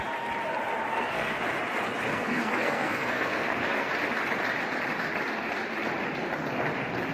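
Audience applauding steadily, a continuous patter of many hands clapping.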